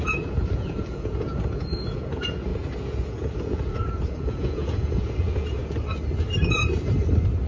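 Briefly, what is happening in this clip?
Loaded wagons of a two-foot-gauge sugarcane train rolling past on the rails: a steady low rumble of steel wheels and track. Short high wheel squeals and occasional sharp clicks rise out of it.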